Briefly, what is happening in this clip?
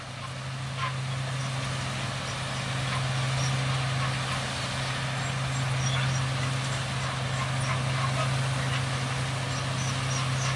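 Steady diesel engine hum from a John Deere 6145R tractor pulling a Top Air twin-row onion harvester, with a truck engine running alongside. Over it, a constant clatter from the harvester as it lifts and elevates onions, with scattered sharp clicks.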